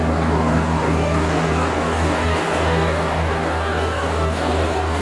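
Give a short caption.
Steady low engine-like hum.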